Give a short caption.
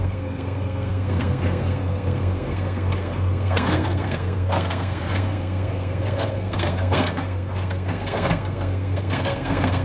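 Heavy diesel engine of an earthmoving machine such as a JCB running steadily, with scattered knocks and clanks from demolition work.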